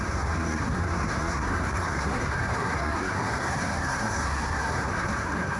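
A recorded city street soundscape playing back: a steady low rumble of street traffic, like passing trams and cars.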